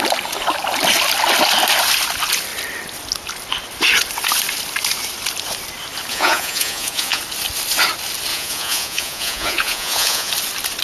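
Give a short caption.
Appenzeller Sennenhund wading and swimming through a shallow pond, the water splashing and sloshing around it in irregular bursts.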